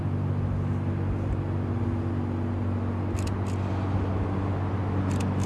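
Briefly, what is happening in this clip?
Steady low drone of a large bulk carrier's diesel engine as the ship passes.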